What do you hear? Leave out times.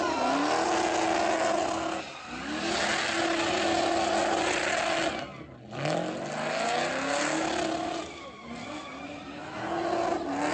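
A car doing donuts: the engine revs hard in repeated rising and falling surges while the rear tyres spin and squeal on the pavement.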